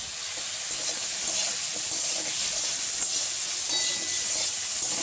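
Tomatoes, onion and crushed garlic sizzling in hot oil in a metal kadai, a steady loud frying hiss, with a metal spatula scraping and clicking against the pan as they are stirred.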